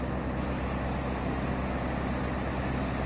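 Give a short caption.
Scania V8 diesel truck engine pulling a heavy low-loader trailer away from a standstill.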